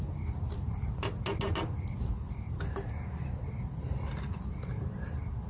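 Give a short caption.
Side cutters clamped on a screw in a broken dipstick, prying it up inside the dipstick tube.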